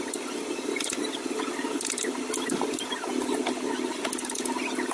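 Steady low hum with scattered light clicks and scratches of a paintbrush and paper being worked as a watercolour wash is laid down.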